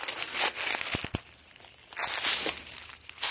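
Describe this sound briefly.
Footsteps crunching through dry leaf litter and sticks on a forest floor.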